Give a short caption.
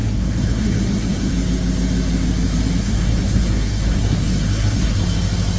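LS V8 idling steadily through shorty headers, 3-inch stainless exhaust and two Flowmaster Super 44 mufflers, after a cold start.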